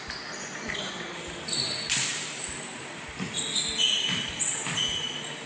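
Basketball game on a hardwood gym court: several short, high sneaker squeaks and ball bounces, with one sharp bang about two seconds in, echoing in the large hall.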